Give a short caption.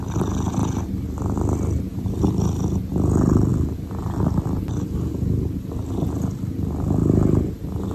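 Grey long-haired domestic cat purring steadily and contentedly, the low rumble swelling and easing in a regular rhythm with each breath.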